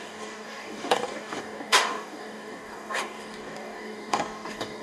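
Steady hum of factory machinery, with a few sharp metallic knocks as steel motorcycle frames are handled on a frame rack. The loudest knock comes about two seconds in.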